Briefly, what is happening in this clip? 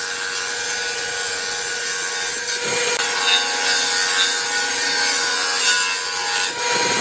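Combination jointer-thickness planer planing wooden boards: the steady whine of the spinning cutterhead with the rough noise of wood being cut.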